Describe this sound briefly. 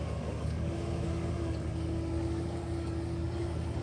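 Shantui DH17 bulldozer's diesel engine running steadily.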